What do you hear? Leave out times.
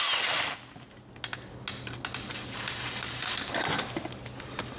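DeWalt D25313K SDS-plus hammer drill in rotation-only mode spinning a diamond core bit into a concrete wall, a wet grinding sound.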